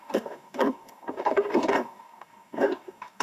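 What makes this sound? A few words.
handling noise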